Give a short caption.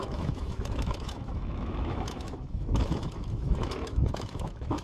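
Mountain bike riding fast down a dirt forest trail: tyres running over dirt and roots, with a constant clatter of the bike rattling over bumps and a low rumble.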